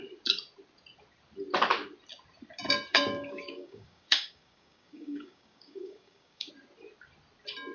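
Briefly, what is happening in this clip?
Boiled crawfish being peeled and eaten by hand: irregular sharp clicks and cracks of the shells breaking, mixed with wet mouth sounds of sucking and chewing.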